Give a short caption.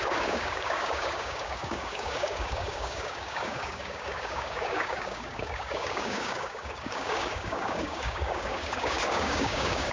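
Shallow river water splashing and sloshing as a person wades and works a bamboo polo trap and an arm through the water, over flowing water, with irregular louder splashes.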